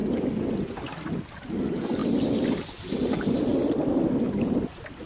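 Wind buffeting the microphone, a low rumble that drops out briefly three times.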